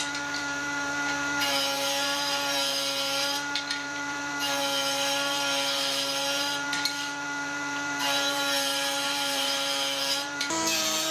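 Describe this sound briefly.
A drill press with a countersink bit cuts into a wooden board.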